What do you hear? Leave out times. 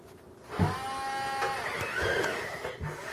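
Small electric gear motors of radio-controlled toy construction vehicles whining in several short runs, each rising in pitch as it spins up.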